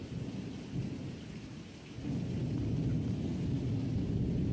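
Thunder rumbling after a lightning flash, swelling louder about two seconds in and staying there, over steady rain.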